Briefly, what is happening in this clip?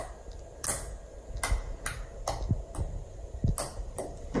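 Poke sounds from a finger jabbing soft, stretchy homemade yellow slime made of glue and lotion.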